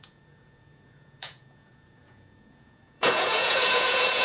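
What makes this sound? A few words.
engine starter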